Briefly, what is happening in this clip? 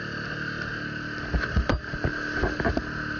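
Tohatsu outboard motor running steadily at speed.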